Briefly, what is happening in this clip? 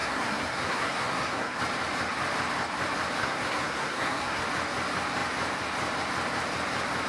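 2008 Yamaha Royal Star Venture's V4 engine idling, a steady loud running sound with a fast, even pulse underneath.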